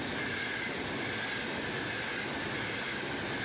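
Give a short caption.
ETR500 Frecciarossa high-speed electric train running through a station at speed without stopping.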